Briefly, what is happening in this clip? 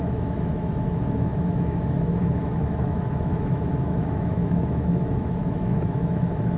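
Steady low drone of a ship's engines and machinery under way, with a faint steady whine above it.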